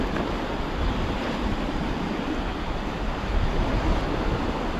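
Sea surf and swell washing steadily along a rocky shore, with wind rumbling on the microphone.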